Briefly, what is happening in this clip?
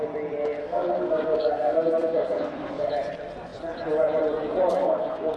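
Indistinct chatter: people's voices talking throughout, too unclear to make out words.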